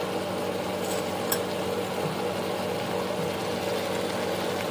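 Beef steak pieces in sauce simmering in a frying pan, a steady bubbling hiss with a steady hum underneath, and one light click about one and a half seconds in.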